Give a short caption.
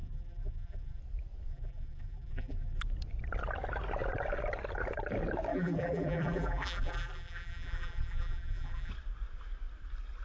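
Water sloshing and gurgling close against an action camera as a swimmer moves underwater and at the surface.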